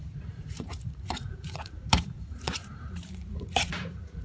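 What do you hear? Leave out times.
A metal fork mashing and stirring a canned meat dog-food loaf in a stainless steel bowl.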